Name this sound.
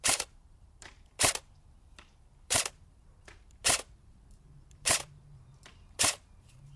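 airsoft gun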